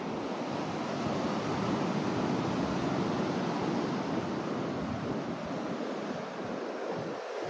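Steady rush of surf breaking on a sandy beach, with some wind buffeting the microphone.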